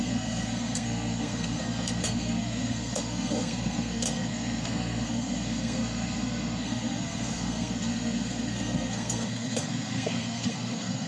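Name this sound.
screwdriver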